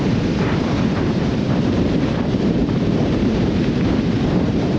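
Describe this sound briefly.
Blizzard wind buffeting the microphone of a camera mounted outside a moving car: a loud, steady low rumble of wind noise, with the car's tyres on snowy road underneath.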